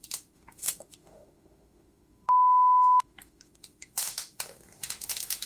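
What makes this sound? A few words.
plastic wrap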